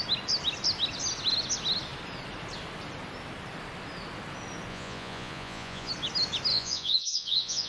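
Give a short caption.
Steady rush of a cascading mountain stream.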